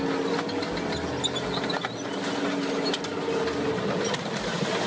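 A tank driving onto a minivan and crushing it: a steady engine drone with scattered clanks and crunches of metal.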